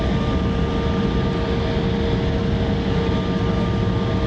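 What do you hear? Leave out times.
Cabin noise of an Embraer 170 jet rolling out on the runway after landing: a loud, steady rumble with a steady whine from its CF34 turbofan engines.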